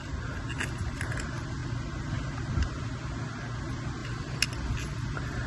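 Small clicks and rattles of e-bike wires, bullet connectors and a metal controller box being handled, a few sharper ticks among them, one about two and a half seconds in and one near the end, over a steady low rumble.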